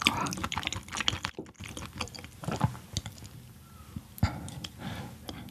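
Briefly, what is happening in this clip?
Close-up chewing of raw yellowtail sashimi: soft mouth smacks and small clicks that come in irregular runs.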